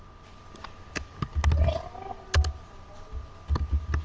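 Typing on a computer keyboard with mouse clicks: a dozen or so short, sharp key and button clicks at irregular intervals.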